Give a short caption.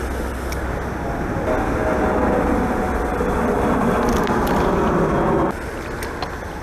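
Jet airliner passing low overhead.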